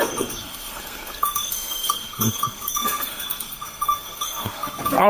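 Bells on the heifers clinking faintly and unevenly as the animals move and graze. A voice starts up near the end.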